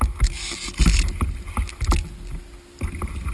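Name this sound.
water splashing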